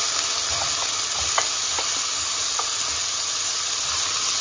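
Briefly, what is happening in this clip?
Stir-frying in oil in a ceramic-coated wok.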